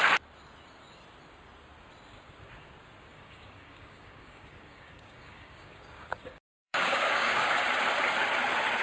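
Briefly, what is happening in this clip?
Steady rush of water pouring from culvert pipes into a shallow chalk stream.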